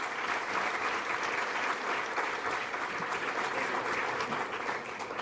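Audience applauding: many hands clapping in a dense, steady patter that starts suddenly and begins to die down near the end.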